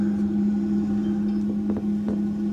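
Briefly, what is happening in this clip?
Engine of a Case wheel loader clearing snow, running at a steady low hum.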